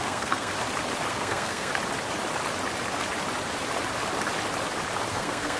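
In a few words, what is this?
stream sound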